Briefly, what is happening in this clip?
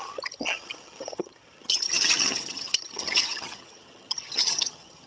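Water from a bucket splashing over a carp lying on a wet plastic unhooking mat, in three pours.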